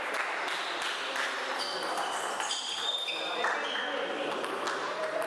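Table tennis rally: the ball clicking off the bats and the table in quick succession, ringing in a large hall, with a few short high squeaks in the middle.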